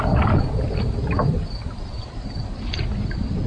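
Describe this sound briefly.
Canoe paddles stroking through the water.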